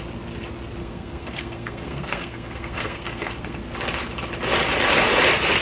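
Clear plastic bag crinkling as it is handled, with faint scattered rustles and a louder stretch of crinkling about four and a half seconds in.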